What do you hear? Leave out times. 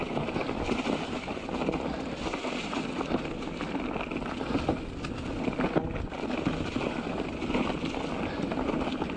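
Mountain bike being ridden over rough, rocky trail: tyres rolling over rock, the bike rattling with frequent small knocks, and wind noise on the microphone.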